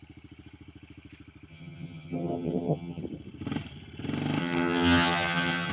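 Honda 110 pit bike's single-cylinder four-stroke engine with the bike bogged in mud: faint and low at first, then blipped a little under two and a half seconds in, then held at higher revs, rising and falling in pitch and getting louder near the end.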